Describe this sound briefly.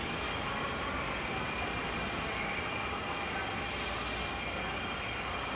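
KRL electric commuter train running past the platform: a steady rumble of wheels on rail.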